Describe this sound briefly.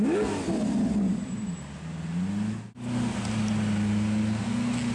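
Supercar engines in slow street traffic over several cut-together clips, among them a Lamborghini Aventador's V12 and a Ferrari 458 Italia's V8, running with a deep steady note that rises in pitch as a car pulls away.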